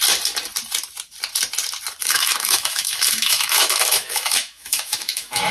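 Foil wrapper of a Pokémon TCG Battle Styles booster pack being torn open and crinkled in the hands: an irregular crackling that thins out near the end.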